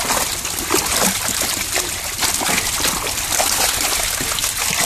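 Water splashing and trickling as a netful of live fish thrashes in shallow water while they are scooped out by hand. It comes as many small, irregular splashes.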